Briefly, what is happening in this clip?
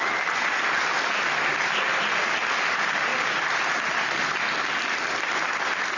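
Concert audience applauding.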